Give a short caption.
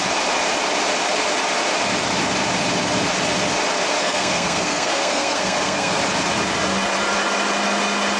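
Coles mobile crane's diesel engine running steadily at raised revs, loud and even.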